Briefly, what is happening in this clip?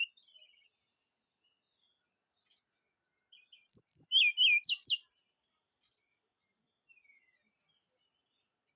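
Brown-chested jungle flycatcher singing.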